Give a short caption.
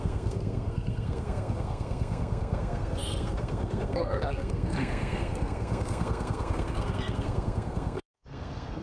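Motorcycle engine running at a steady cruising speed, with wind noise on the rider's microphone.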